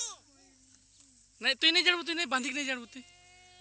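A high-pitched voice making short wordless sounds: a brief one at the start, a louder run of a second or so about halfway through, then one held, steady tone near the end.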